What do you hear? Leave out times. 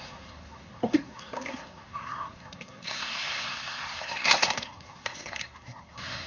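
Water poured into a metal bowl of dried bamboo shoots, splashing over the pieces as a hand stirs them.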